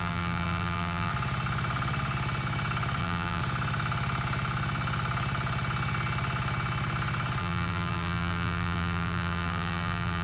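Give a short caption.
A small engine running steadily at one constant speed, its hum never changing in pitch or level.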